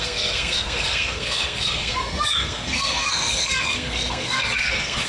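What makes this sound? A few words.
birds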